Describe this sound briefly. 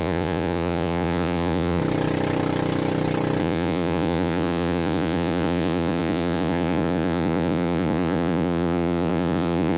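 A small fishing boat's engine running steadily while the boat is under way, an even drone with a constant hiss over it.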